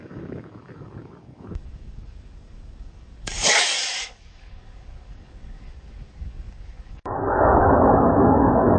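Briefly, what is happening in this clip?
Estes model rocket on a small black-powder A8-3 motor launching.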